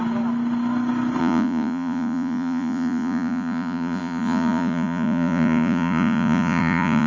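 Diesel pickup truck engine running at full throttle while pulling a weight-transfer sled: its note holds high and steady, then sags gradually in the second half as the sled's load builds.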